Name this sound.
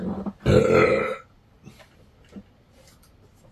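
burp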